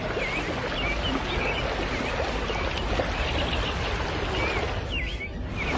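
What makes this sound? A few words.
birds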